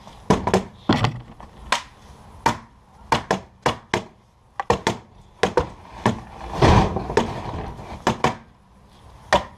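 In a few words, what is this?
dishwasher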